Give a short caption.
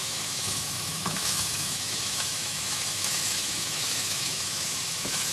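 Mixed vegetables sizzling steadily in hot oil as they are stir-fried, with a few light knocks of the spatula against the pan.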